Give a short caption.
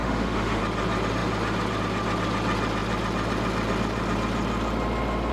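Compact tractor engine running steadily, driving a PTO stump grinder whose 24-inch cutter flywheel is grinding a small cedar stump into chips.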